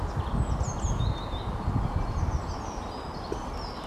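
Small birds chirping in short, high, repeated notes. Irregular low thumps and rumble, strongest in the first couple of seconds, are the loudest sound.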